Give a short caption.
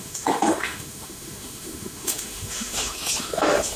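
Wooden spatula stirring and scraping chicken pieces around a nonstick saucepan, in a few separate scrapes.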